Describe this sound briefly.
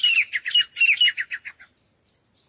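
Grey francolins calling.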